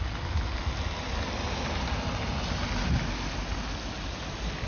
Soundscapes > Urban
A bus passing the recorder in a roundabout. The sound of the bus tires and the sound of the bus engine can be heard. Recorded on a Samsung Galaxy A54 5G. The recording was made during a windy and rainy afternoon in Tampere.
engine, bus, passing